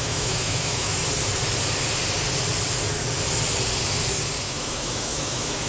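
Compressed-air paint spray gun hissing steadily as it lays down a coat of RM Diamant Top clear coat.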